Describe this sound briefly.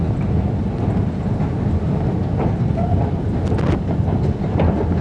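Steady low rumble of an MRT train in an underground station.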